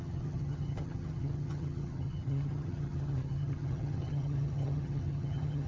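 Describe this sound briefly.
All-terrain vehicle engine running steadily under way, a loud, even low drone.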